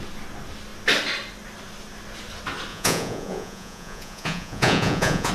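A few sharp knocks and clatters: one about a second in, another about three seconds in, and a quick run of them near the end.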